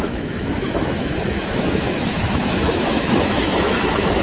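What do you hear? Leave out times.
Cape fur seal colony: a steady din of many seals and pups calling at once, mixed with surf breaking on the rocks.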